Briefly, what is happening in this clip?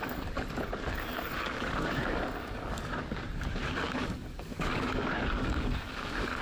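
Mountain bike descending a dirt trail: heavy wind buffeting on the camera microphone mixed with tyre rumble and rattling from the bike.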